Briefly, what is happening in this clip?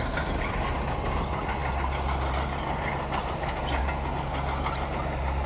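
Bulldozer's diesel engine running steadily under load.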